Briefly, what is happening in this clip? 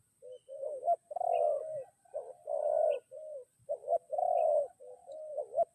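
Spotted doves cooing: low coo notes repeated one after another almost without pause.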